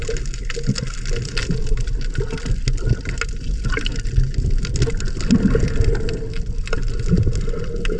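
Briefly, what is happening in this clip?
Water sloshing and bubbling with scattered knocks, a dull steady wash.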